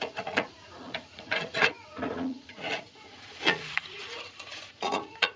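Irregular metallic clinks and knocks of a wrench working the thin steel splash shield next to a Suzuki Carry's tie rod, bending the shield up and away from the tie rod it was rubbing on.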